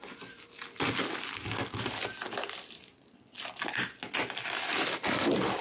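Clear plastic shrink wrap being peeled off a book and crumpled by hand, in irregular crinkling spells with a short pause, and one sharp crackle about three and a half seconds in.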